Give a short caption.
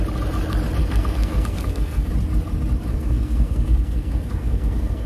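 A small fishing boat's outboard motor running steadily, with a deep rumble, a steady hum and a faint higher whine over the wash of wind and water.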